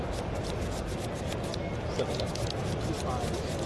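A deck of sleeved trading cards being shuffled and handled, a quick run of soft clicks and slaps throughout, over a steady background of crowd chatter.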